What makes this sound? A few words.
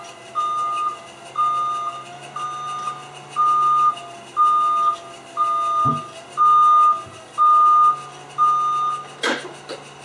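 forklift alarm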